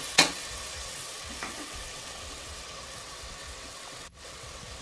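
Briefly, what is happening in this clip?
Oil sizzling as sliced onions and ginger-garlic paste fry in a metal pot, stirred with a metal slotted spoon that clinks and scrapes against the pot now and then.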